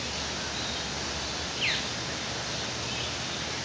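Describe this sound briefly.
Forest ambience under a steady hiss, with wild birds calling.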